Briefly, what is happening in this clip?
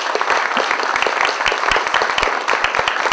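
Audience applauding.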